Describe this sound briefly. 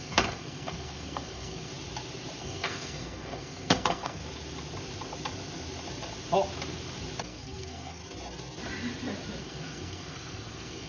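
Sliced onions sizzling steadily in a nonstick frying pan as they are stirred with long wooden cooking chopsticks, which give a sharp click against the pan now and then.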